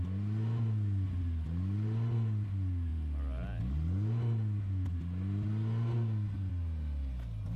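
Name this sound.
car exhaust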